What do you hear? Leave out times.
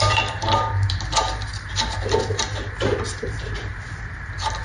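Steel parts of a bearing separator puller kit clinking, tapping and rattling as the threaded extension rods are screwed in by hand and the puller's cross bar is fitted. The small metallic knocks come irregularly throughout.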